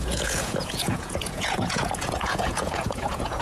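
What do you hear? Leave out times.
A dog digging at garden soil with its paws: a rapid, irregular scratching and crunching of dirt.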